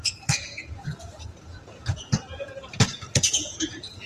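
A basketball bouncing on a hard outdoor court: scattered thumps at uneven intervals, the loudest about three seconds in.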